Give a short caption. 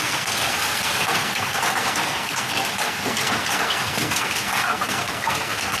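Hailstorm downpour drumming on corrugated sheet-metal roofs: a dense, steady patter of countless fine taps that does not let up.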